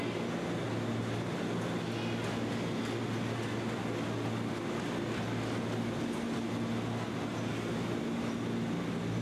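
Former JR East 205 series electric commuter train standing at the platform, its onboard equipment giving a steady hum with a few low held tones that fade in and out.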